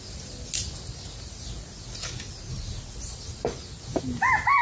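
A sharp knock and a lighter one as a steel wok is set down on a clay cooking pot. Near the end a rooster starts crowing.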